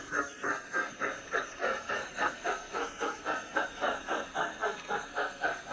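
Steady steam-locomotive exhaust chuffs, about four a second, played through the speaker of a sound-equipped model steam locomotive as it hauls its train.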